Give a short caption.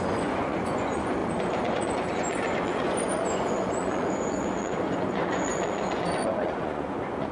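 Electric commuter train running on the rails.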